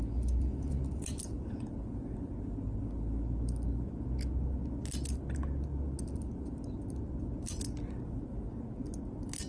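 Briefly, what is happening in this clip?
Pet nail clippers snipping through a cat's claws.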